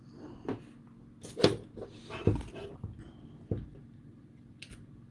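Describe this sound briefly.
A few short clicks and knocks from handling a calculator kit's circuit board, with its plastic keycaps fitted, while a DIP chip is pressed into its socket.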